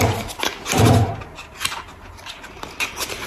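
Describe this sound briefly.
A slim cardboard product box being handled and opened.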